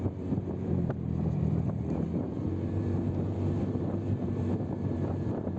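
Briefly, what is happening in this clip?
Motorcycle engine running while riding.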